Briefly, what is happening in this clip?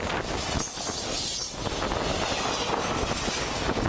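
Freight train's intermodal cars rolling past at speed close by: a steady, loud rumble of steel wheels on rail with clickety-clack over the rail joints. Brief high wheel squeals come now and then.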